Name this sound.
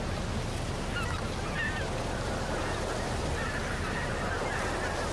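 goose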